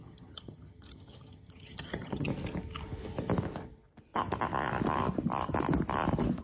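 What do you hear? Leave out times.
Rubber pig toy giving oinking grunts as it is squeezed.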